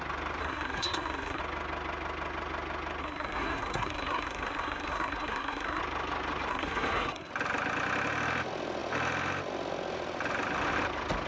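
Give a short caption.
Steady low, engine-like running of a toy tractor towing a mini drilling rig.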